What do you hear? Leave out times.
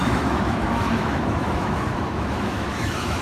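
Freight train of tank cars rolling past at close range: steady noise of steel wheels on the rails.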